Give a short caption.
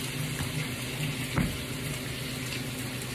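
Onions and garlic sizzling steadily in a pot on low heat, with an occasional sharp tap of a chef's knife striking the cutting board as beef is cut into cubes.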